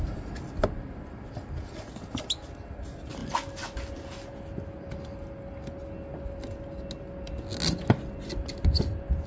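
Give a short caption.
Scattered clicks and knocks of the plastic air intake duct and hoses being handled and fitted back in place in the engine bay.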